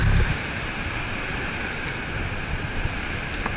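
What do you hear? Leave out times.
Rushing whitewater of a river rapid heard from a kayak running it, a steady hiss of water, with a few dull low thumps.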